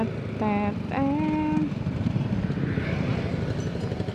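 Motorcycle running at riding speed, a steady low engine rumble with road noise.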